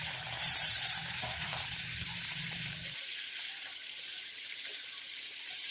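Prawns and garlic sizzling in hot oil in a stainless steel kadai, stirred and scraped with a steel spatula. A low hum underneath cuts off about two and a half seconds in.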